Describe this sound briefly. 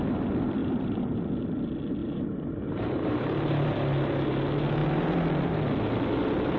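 Motorcycle engine running while riding through traffic, mixed with wind and road noise, as picked up by a camera mounted on the bike.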